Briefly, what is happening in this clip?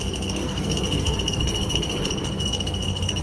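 A cricket trilling steadily at one high pitch, the trill finely pulsed and unbroken, over a low steady background rumble.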